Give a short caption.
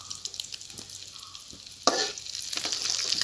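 Fried tilapia pieces sizzling in hot oil in a steel kadai on a gas stove. A steel spatula scrapes and clinks against the pan again and again as the fish is lifted out.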